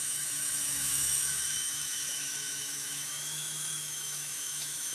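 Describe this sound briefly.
Traxxas DR-1 coaxial RC helicopter in flight: a steady high whine from its small electric motors and twin rotors, rising and falling slightly in pitch.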